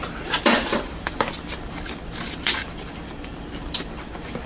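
A quiet room with scattered faint clicks and light taps of small handling noises, and two sharper ticks about a second and a half and two and a half seconds in.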